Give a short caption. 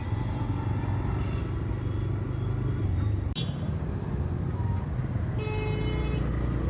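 A TVS Raider 125's single-cylinder engine runs as the motorcycle rides through city traffic.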